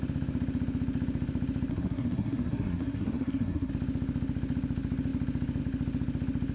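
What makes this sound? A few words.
motorcycle exhaust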